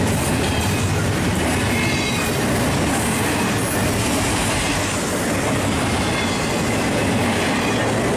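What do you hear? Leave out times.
Double-stack intermodal well cars of a freight train rolling past close by: steel wheels on rail make a steady loud rumble and rattle, with faint high wheel squeal coming and going.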